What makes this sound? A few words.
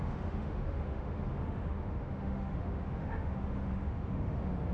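bus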